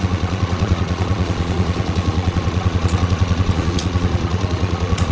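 Honda motorcycle's single-cylinder four-stroke engine idling at low speed, a steady even beat.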